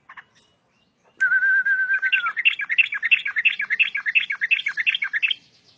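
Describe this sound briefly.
Yellow-vented bulbul singing loudly. It opens with a short trilled note.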